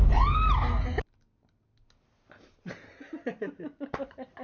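A very loud shriek of disgust, its pitch rising then falling, loud enough to sound distorted. After a short pause comes choppy laughter.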